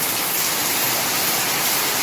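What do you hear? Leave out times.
Steady rain falling on a wet concrete yard, an even hiss.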